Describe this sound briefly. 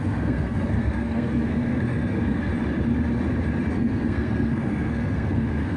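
Freight train hauled by 2ES5K 'Ermak' electric locomotives approaching, gathering speed.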